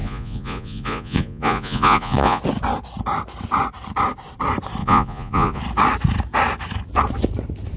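Belgian Malinois panting hard and fast, about two breaths a second, close by. He is out of breath from running after a ball. The panting stops near the end.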